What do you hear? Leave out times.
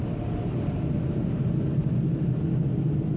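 Car wash air-blower dryers running with a steady, loud roar, heard from inside a minivan's cabin.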